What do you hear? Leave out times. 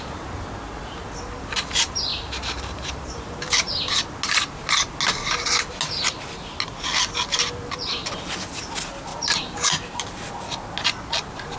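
Ratchet wheel and spring-loaded pawl of a manual chain hoist's brake clicking as the mechanism is turned by hand.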